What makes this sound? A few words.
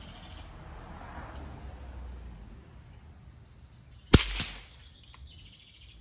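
rifle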